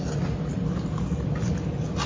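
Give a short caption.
Two people eating crunchy food: crisp crackly chewing of cucumber salad and chips, with forks tapping and scraping on paper plates. A steady low hum runs underneath.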